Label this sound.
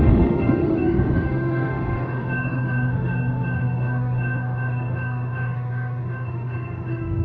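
freight train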